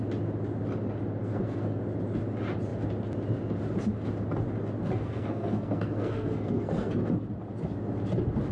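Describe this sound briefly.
Puppies scrambling over newspaper bedding, a busy irregular rustling and clicking with a few louder knocks, over a steady low machine hum.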